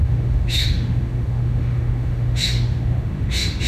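A bird giving short calls, four in all, the last two close together near the end, over a low steady rumble that fades about three seconds in.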